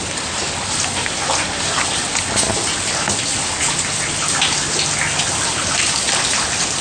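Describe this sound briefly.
Slow, steady drizzle falling on the water of a backyard swimming pool: an even hiss of rain with many small drop ticks.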